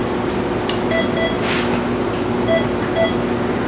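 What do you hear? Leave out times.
Operating-room patient monitor giving about ten short beeps at uneven intervals, over a steady hum of equipment. The beat tones follow a heart that a defibrillator shock has not returned to sinus rhythm.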